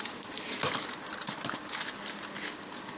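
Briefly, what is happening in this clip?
Typing on a computer keyboard: irregular, quick keystroke clicks as a username and password are entered.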